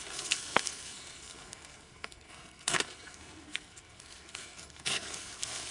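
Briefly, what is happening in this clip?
Dry brush and twigs rustling, crackling and snapping as they are pulled and broken away by hand, in irregular bursts.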